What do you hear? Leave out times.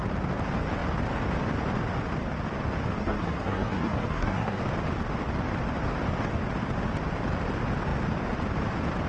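Light high-wing airplane in level flight: the steady drone of its engine and propeller mixed with rushing air.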